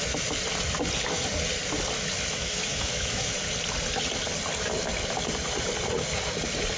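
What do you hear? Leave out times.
Running water splashing steadily over a cleaned blue crab and into a plastic sink as the innards are rinsed out, with a few faint clicks of the shell being handled.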